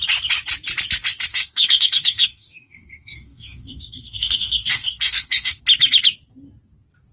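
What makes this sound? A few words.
bulbul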